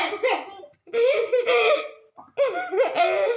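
Women laughing hard and high-pitched, in three long bouts broken by short pauses about half a second in and about halfway through.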